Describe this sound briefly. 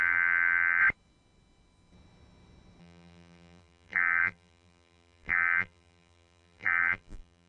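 Emergency Alert System SAME data bursts: three short buzzy screeches.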